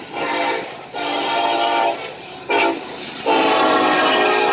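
A Union Pacific diesel locomotive's multi-chime air horn blowing the grade-crossing signal as it approaches: two long blasts, a short one, then a long one held to the end. The train's running noise can be heard in the gaps between blasts.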